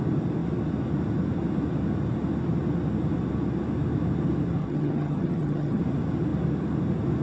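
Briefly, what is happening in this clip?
Cessna 172's piston engine idling steadily, heard as a constant low rumble inside the cabin.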